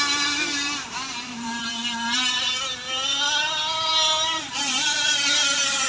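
Radio-controlled racing boats running at full speed: a loud, high buzzing whose pitch rises and falls with the throttle and drops near the end.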